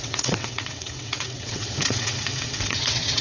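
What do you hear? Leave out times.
A flour tortilla pizza frying in butter in a nonstick pan, with a steady sizzle as the cheese melts. Scattered clicks and scrapes of a metal fork against the pan.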